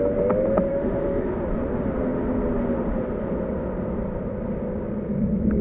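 Yamaha WaveBlaster jet ski's two-stroke engine running under way over a low rush of water and wind. Its pitch dips and climbs back as the throttle eases off and comes on again, around the start and again near the end.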